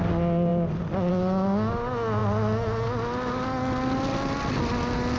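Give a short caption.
Open-wheel race car engine heard onboard, pulling hard under acceleration.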